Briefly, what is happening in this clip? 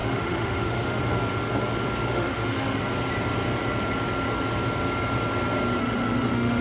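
Hydraulic press running as its ram pushes down onto a steel plate.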